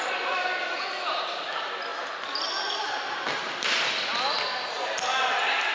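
Futsal game sounds in a reverberant sports hall: players and spectators calling out, with two sharp knocks of the ball being struck, about three and a half and four and a half seconds in.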